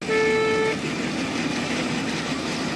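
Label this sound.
asphalt plant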